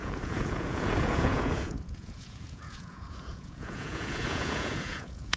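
Someone blowing hard on a newly lit pine-kindling fire to bring it up: a long breath of about two seconds, then a shorter one, each a rushing gust. A couple of sharp snaps near the end.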